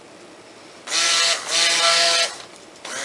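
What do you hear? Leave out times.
Electric stick blender whining as it blends cold process soap batter of oils and lye solution toward trace. It runs in several short pulses.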